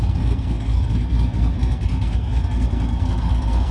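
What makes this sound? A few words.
truck engine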